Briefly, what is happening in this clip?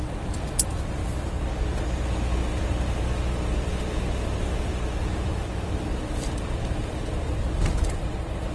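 Car interior noise while driving on a motorway: a steady low drone of tyres and engine, with a few faint light clicks now and then.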